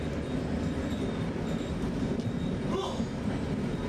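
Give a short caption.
Diesel railcar running along single track, heard from the cab: a steady rumble of wheels and running gear.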